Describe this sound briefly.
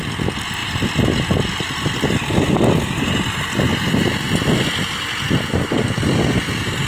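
Massey Ferguson 385 tractor's diesel engine running under load as it pulls an implement across the field, a steady low drone that swells and fades unevenly.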